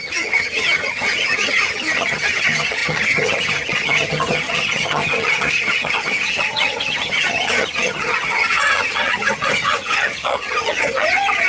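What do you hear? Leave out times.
A flock of chickens clucking continuously, many overlapping calls.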